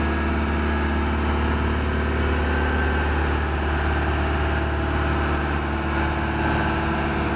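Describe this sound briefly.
Diesel engine of a Genie Z-135/70 boom lift running steadily at an even speed while the boom is swung and lowered.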